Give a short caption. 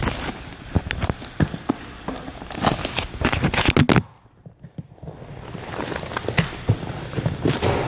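Handling noise on a phone's microphone: irregular rubbing and scuffing with scattered knocks and thumps as the phone is moved about and held against things.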